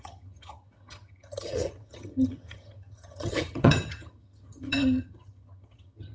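A person eating noodles with a metal fork: the fork clinks and scrapes on a porcelain plate, the loudest clink ringing briefly about four seconds in, with chewing in between. A short hum comes from the eater about five seconds in.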